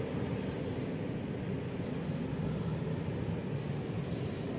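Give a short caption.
Freight train of tank wagons rolling past, a steady rumble of steel wheels on rail.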